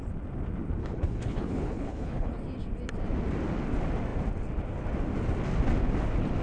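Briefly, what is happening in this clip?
Wind buffeting a camera microphone in flight under a tandem paraglider: a steady rushing noise, heaviest in the low end, that swells and eases a little.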